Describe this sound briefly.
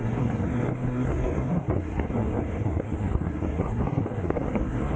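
KTM twin-cylinder motorcycle engine running under way, its note rising and falling as the revs change, with heavy wind rushing over the microphone.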